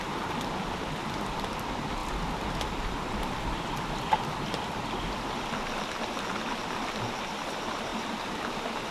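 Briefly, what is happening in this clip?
Steady rain falling on forest vegetation, an even hiss throughout, with a few sharp clicks.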